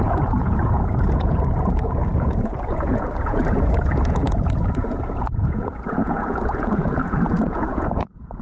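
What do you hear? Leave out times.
Muffled underwater noise picked up by a submerged camera: a steady low rumble with swishing and gurgling of water moving past the camera, dipping briefly a few times.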